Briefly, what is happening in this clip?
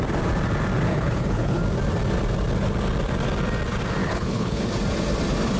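Automatic car wash air-dryer blowers running, a loud, steady rush of air heard from inside the car cabin with the sunroof open.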